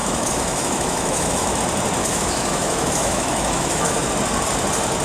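Siemens ER20 diesel-electric locomotive running steadily as it approaches through the station, an even engine and rail noise with no sharp events.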